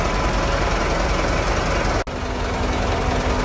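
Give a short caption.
Mitsubishi Canter truck's four-cylinder turbo-diesel engine idling steadily, heard inside the cab with the air conditioning blowing cold.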